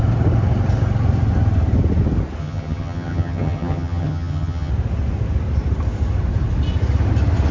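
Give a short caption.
Riding in a tuk-tuk through city traffic: a steady low engine rumble with road and wind noise and the sound of surrounding motorbikes and cars.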